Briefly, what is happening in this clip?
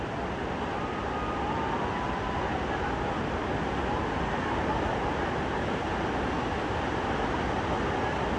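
Steady, loud rush of a large waterfall, Niagara's Bridal Veil Falls, pouring down onto the rocks close by.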